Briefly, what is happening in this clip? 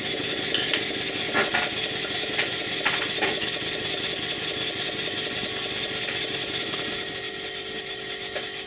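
Stuart Double 10V twin-cylinder model steam engine running on compressed air: a steady fast hiss from its exhaust with a few light clicks.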